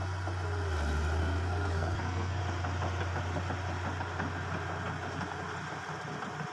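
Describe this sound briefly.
Heavy diesel engines of a crawler bulldozer and a dump truck running steadily as the dozer pushes fill soil, with a thin steady whine that comes and goes.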